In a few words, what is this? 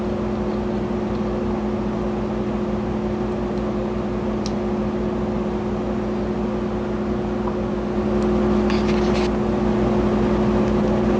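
machine hum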